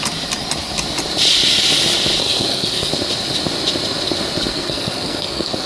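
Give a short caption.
Stuart Double 10V twin-cylinder model steam engine and its gas-fired vertical boiler running under steam.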